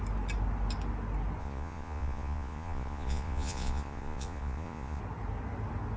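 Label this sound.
toy car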